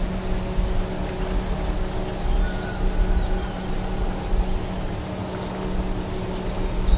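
Steady low hum of a distant boat engine over a low rumble, with a few short, high bird chirps in the last three seconds.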